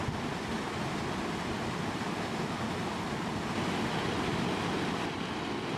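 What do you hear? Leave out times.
Loud, steady rush of fast-running water, like a waterfall or tumbling stream.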